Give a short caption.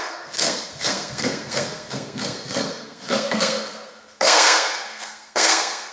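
Small steel trowel scraping and pressing undercoat plaster into holes in a plaster ceiling, in irregular strokes with short pauses between them.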